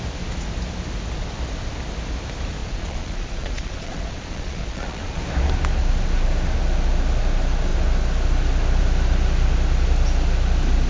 Soundscapes > Urban
20250906 0652 Gergueil mic on Est gutter of Church
Subject : Gergueil's church bells and ambience. Date YMD : 2025 September 06, 06h52 Location : Gergueil 21410 Bourgogne-Franche-Comté Côte-d'Or France. Hardware : DJI Mic 3 magnetically mounted on a side gutter on the east of church. Weather : Not far from raining, maybe even did when I got the mic. Processing : Trimmed and normalised in Audacity. Notes : The "noise" (as in white noise) you hear with the bells isn't saturation, it's some kind of rope mechanism / motor pulling the bells from the inside.
2025, 21410, bell, bells, Bourgogne-Franche-Comte, Chuch, church, Cote-dor, country-side, ding, DJI, DJI-mic3, field-recording, France, Gergueil, light-rain, Mic3, Morning, ring, ringing, September, village